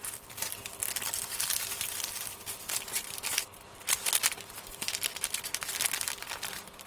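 Thin clear plastic bags crinkling faintly as hands handle and open them, in irregular crackles with a short pause about three and a half seconds in.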